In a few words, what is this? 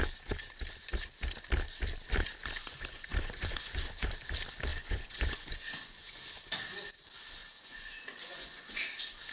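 footsteps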